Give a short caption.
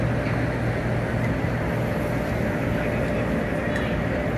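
New Flyer XT60 electric trolleybus in city street noise.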